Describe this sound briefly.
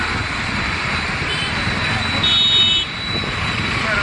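City traffic heard from a moving motorcycle: steady engine and road noise, with vehicle horns tooting now and then.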